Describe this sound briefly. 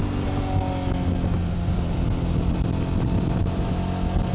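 Onboard sound of a motorcycle engine running on the move, its pitch rising and falling several times with throttle and gear changes, over a steady rush of wind noise.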